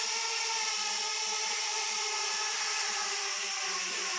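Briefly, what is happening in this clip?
A mini quadcopter's electric motors and propellers give a steady, many-toned whine as the craft sits low over the floor.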